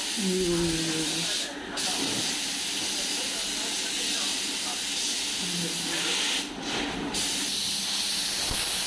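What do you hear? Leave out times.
Airbrush spraying paint, a steady hiss of compressed air that cuts out briefly several times as the trigger is let off and pressed again.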